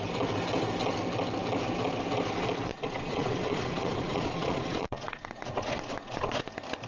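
Candle-powered Meccano Stirling engine running, its crank and gears clicking about three times a second over a steady mechanical whirr. After a brief break about four and a half seconds in, the clicking comes quicker and less even.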